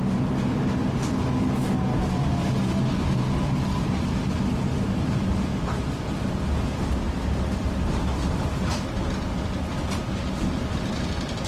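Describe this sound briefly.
Tram running on its rails: a steady low rumble and rattle of wheels and running gear.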